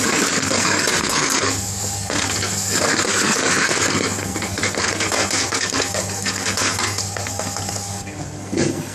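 Spatula scraping and clinking against a steel pan while onions and peppers fry with spices, with many sharp metallic clicks over a low sizzle.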